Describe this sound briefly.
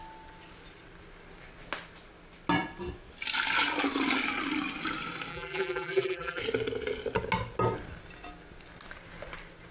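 Chocolate almond milk poured from a glass bowl into a glass pitcher.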